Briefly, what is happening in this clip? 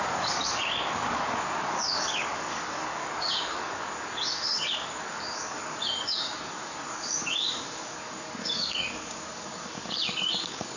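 Small birds chirping in short, scattered calls over a steady high-pitched insect buzz and a soft rushing hiss.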